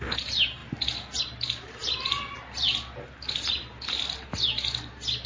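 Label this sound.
bird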